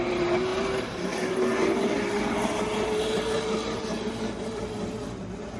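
A small motorbike engine running with one steady note that rises slightly in pitch about half a second in, then eases off near the end.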